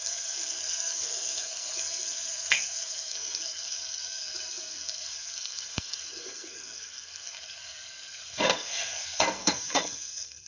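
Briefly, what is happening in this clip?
Butter and coconut oil sizzling steadily in a hot aluminium pressure-cooker pan.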